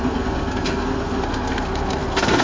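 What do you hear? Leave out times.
Tractor-driven Lippel forest wood chipper running off the tractor's engine: a steady mechanical hum with a few sharp clicks.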